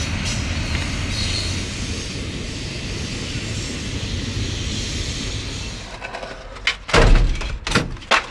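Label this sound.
freight train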